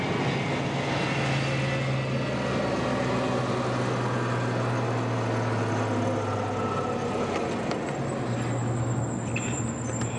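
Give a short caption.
Car engine and road noise heard inside the moving car's cabin: a steady low hum under a wash of road noise.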